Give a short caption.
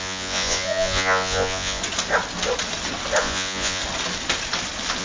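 Heavy hail falling with rain: a steady hiss with frequent sharp clicks of hailstones striking the ground and objects.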